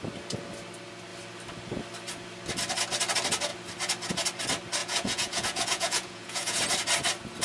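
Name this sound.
handsaw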